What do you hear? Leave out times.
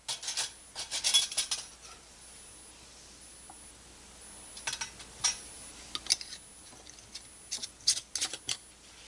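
Metal canning lid and screw band being set on a glass jar and twisted down: scattered light clicks and scrapes of metal on glass.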